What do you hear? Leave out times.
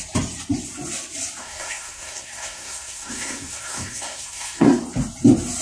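Water running from a kitchen tap into the sink while dishes are washed.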